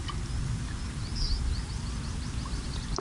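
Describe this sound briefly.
Mostly near silence.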